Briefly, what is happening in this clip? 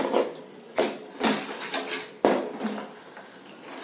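Perforated steel ladle scraping and knocking against a hammered metal kadai as eggs are stirred and broken up, in irregular strokes.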